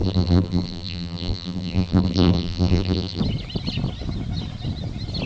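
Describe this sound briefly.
Small birds chirping steadily in a quick repeating pattern, high-pitched, over a low rumbling noise that swells and fades.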